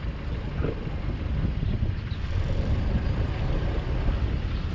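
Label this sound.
traffic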